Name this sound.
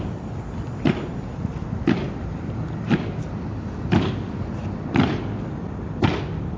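marching boots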